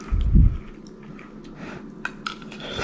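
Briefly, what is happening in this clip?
A person tasting a spoonful of seafood and sausage gumbo: quiet chewing and mouth noises with small clicks.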